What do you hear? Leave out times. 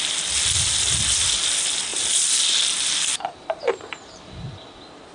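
Zucchini strips sizzling as they fry on a wide steel pan over a fire, stirred with a wooden spatula.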